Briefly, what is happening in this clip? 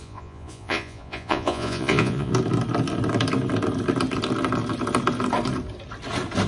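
Water from a park drinking fountain's spigot running into a plastic water jug, in two spells of filling.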